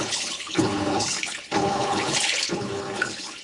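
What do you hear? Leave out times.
Haier top-load washing machine agitating an overloaded tub of towels.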